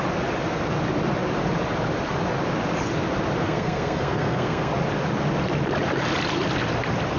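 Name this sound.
fish splashing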